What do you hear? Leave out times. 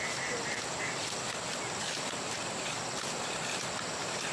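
Steady high-pitched insect drone with frequent irregular sharp clicks and snaps over it.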